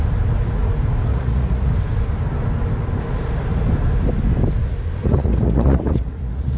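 Wind buffeting the microphone of a camera on a moving bicycle, a steady low rumble with road noise beneath it, and a short louder burst about five and a half seconds in.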